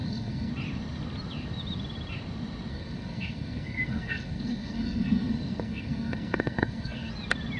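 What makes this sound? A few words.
francolin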